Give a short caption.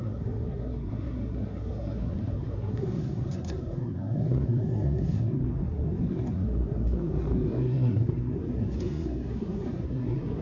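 Car driving slowly in traffic, heard from inside the cabin: a steady low engine and road rumble.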